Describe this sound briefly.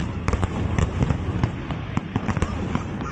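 Aerial fireworks display going off continuously: a dense, uneven run of sharp bangs and crackles over a steady low rumble.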